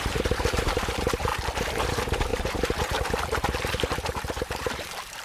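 Male yacare caiman's infrasound display: its body vibrates under the surface, making the water spatter and spray upward in a fast, dense rattle over a low rumble. It is the male's courtship show of strength. The vibration dies away about four and a half seconds in.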